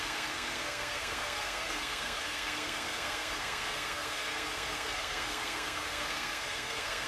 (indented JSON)
{
  "title": "Reading, UK - Gaswork Pipes Kennet Canalside",
  "date": "2017-04-04 15:43:00",
  "description": "I've walked past these pipes dozens of times and have enjoyed their singing, with the addition of the odd train and sounds from the birds and people on the canal itself. Sony M10 Rode VideoMicProX.",
  "latitude": "51.46",
  "longitude": "-0.95",
  "altitude": "39",
  "timezone": "Europe/London"
}